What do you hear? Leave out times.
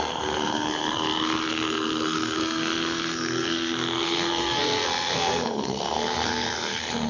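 Small experimental aircraft engine running on a test stand.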